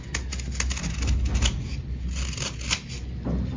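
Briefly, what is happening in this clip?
A serrated metal blade scraping a soft, crumbly red block in repeated strokes.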